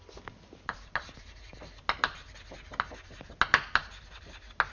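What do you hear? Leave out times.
Chalk writing on a blackboard.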